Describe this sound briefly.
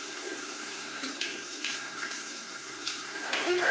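Water running steadily from a shower head onto a tiled floor.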